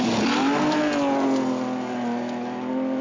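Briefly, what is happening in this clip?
Rally cars passing one after another on a gravel stage, their engines revving hard and falling away with each lift and gear change.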